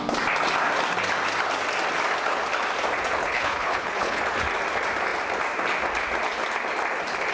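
Audience applauding steadily, beginning as the last guitar notes die away.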